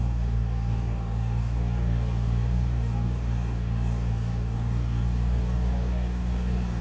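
Farm utility vehicle's engine running at a steady note while it drives across a wet, rutted field.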